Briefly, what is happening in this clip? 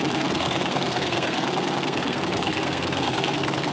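2011 Harley-Davidson Dyna Fat Bob's 96 cubic inch V-twin idling steadily through an aftermarket Vance & Hines exhaust, just after being started.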